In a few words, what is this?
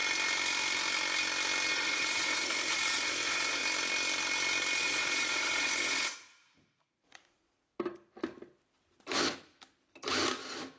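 power tool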